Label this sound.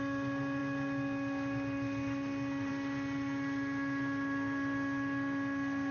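CNC router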